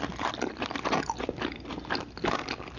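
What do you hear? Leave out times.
Close-miked chewing and biting of fried breaded boneless chicken wings by two people: many irregular crisp crunches and clicks that go on without a break.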